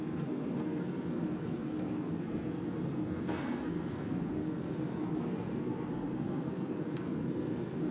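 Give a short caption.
Steady, loud machine hum with several held low tones, joined by a few faint metallic ticks as a hex key turns the screws on a laser module.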